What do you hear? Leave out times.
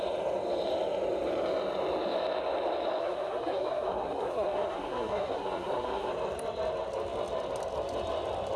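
HO scale model trains, steam locomotives and coal hopper cars, rolling along the track with a steady rattling clatter of small metal wheels on the rails.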